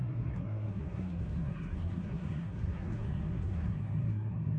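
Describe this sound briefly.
Engine and drivetrain of a Scania K310UB city bus droning steadily, heard from inside the passenger cabin with road noise.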